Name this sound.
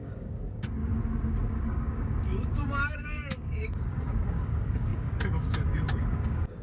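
car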